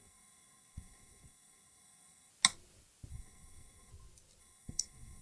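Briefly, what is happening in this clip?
Hand tools on a PC power supply circuit board.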